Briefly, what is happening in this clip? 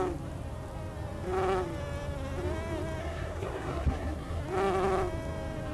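Flying insects buzzing: a wavering wing buzz that swells and fades several times.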